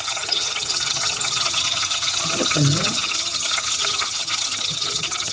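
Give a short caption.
Hot oil sizzling and crackling steadily in a pan as dried red chillies fry in it.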